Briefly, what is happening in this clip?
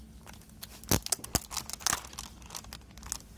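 Clear plastic shrink wrap being torn open and peeled off a CD case.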